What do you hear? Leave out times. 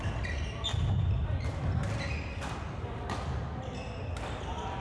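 Badminton play in a large sports hall: repeated sharp racket strikes on the shuttlecock and shoe thuds on the wooden court floor, coming irregularly.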